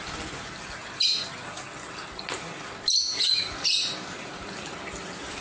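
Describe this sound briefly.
Lovebirds giving short, sharp chirps, about six in all, over the steady trickle and splashing of a small bird-bath fountain in which birds are bathing.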